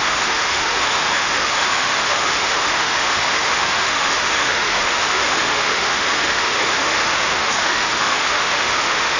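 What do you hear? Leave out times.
Steady heavy monsoon rain, a continuous even hiss, mixed with the rush of a stream swollen in flood to danger level.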